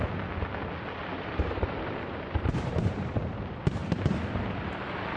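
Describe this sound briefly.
Aerial firework shells bursting in a professional display.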